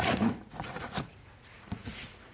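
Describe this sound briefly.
Cardboard shipping box being opened and unpacked by hand: cardboard and packing scraping, tearing and rustling in irregular bursts, with occasional knocks.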